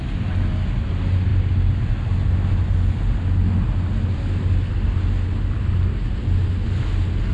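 Wind buffeting the microphone on the deck of a motor boat under way, over a steady low engine hum and the rush of water from the wake.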